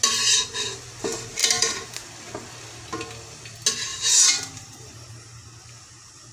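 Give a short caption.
Dried danggit (rabbitfish) frying in oil in a steel wok: a steady sizzle, with a utensil scraping and clinking against the wok in bunches of short strokes as the fish is turned.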